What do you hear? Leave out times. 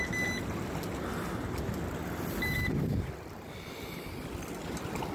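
Wind buffeting the phone's microphone over steady riverside noise.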